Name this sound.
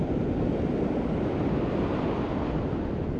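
ocean surf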